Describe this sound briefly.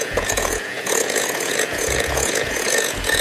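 Electric hand mixer running steadily, its motor whirring and its beaters rattling in a glass bowl as it creams butter, sugar and eggs into cake batter.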